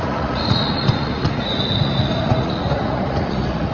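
Indoor volleyball tournament hall noise: scattered thuds of volleyballs being bounced and hit on the courts, over a steady din of the large hall, with a faint high tone coming and going.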